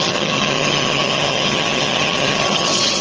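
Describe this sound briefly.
Vacuum cleaner running with an extra-long crevice tool, its motor giving a steady whine, as it sucks up carpet debris with occasional crunches and clicks of grit and small beads going up the tool.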